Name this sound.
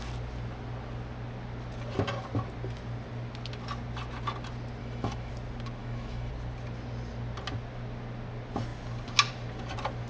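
electrical hum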